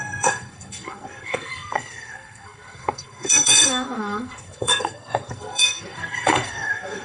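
Metal tongs and a fork clinking against a mixing bowl as chicken pieces are tossed in flour coating: a handful of sharp clinks with a short metallic ring, the loudest pair about halfway through.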